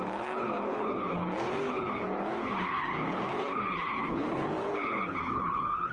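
A car sliding with its tyres squealing in a wavering high screech while its engine revs up and down over and over, about once a second; the squeal is strongest near the end.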